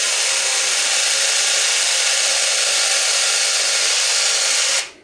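Homemade battery-powered chainsaw knife running with a steady buzzing hiss as its saw blade cuts through a carrot. It stops shortly before the end.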